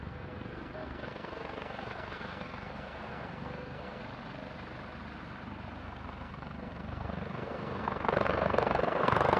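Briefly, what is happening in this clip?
Helibras HM-1 Pantera twin-turbine military helicopter hovering low, its rotor and turbines running steadily.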